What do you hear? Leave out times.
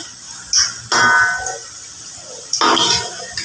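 Metal spoon clinking and scraping against a steel mixing bowl while batter is scooped out for frying. A few scattered knocks come first.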